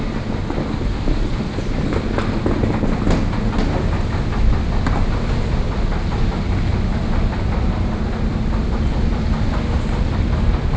Hualien Station, Taiwan - Walking in the station
From the station hall, Walking through the underground passage, To the station platform, Zoom H4n + Soundman OKM II
Hualian City, Hualien County, Taiwan, 15 January